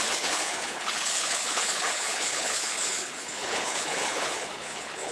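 Station machinery of a Poma eight-seat detachable gondola lift: cabin carriages clattering along the station rails and drive tyres as a cabin is launched onto the haul cable, a steady rattling rumble that swells and eases.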